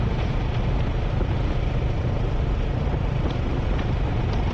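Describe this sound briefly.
Royal Enfield Hunter 350's single-cylinder engine running steadily while riding, under heavy wind noise on the microphone, with a few brief louder rushes of air.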